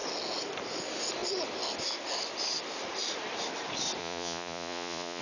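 A plastic water bottle crinkling in a toddler's hands as the cap is twisted: a string of short, sharp crackles over a steady hiss, with one brief faint vocal sound from the child.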